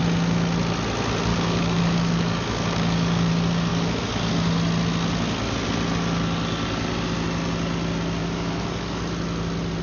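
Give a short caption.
1960 Allis-Chalmers D14's four-cylinder gas engine running steadily at low speed.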